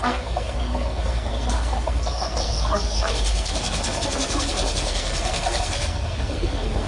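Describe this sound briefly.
Domestic pigeons around a backyard loft: wings flapping as a bird flies about, with scattered bird calls and high chirps in the background.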